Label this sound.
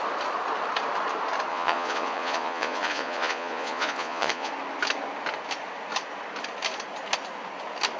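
miniature train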